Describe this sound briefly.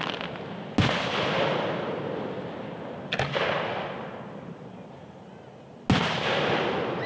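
Aerial fireworks shells bursting one after another.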